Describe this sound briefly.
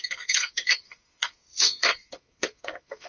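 Hand tools and metal parts clicking and clinking on a bicycle frame as parts are refitted, with a socket ratchet wrench clicking.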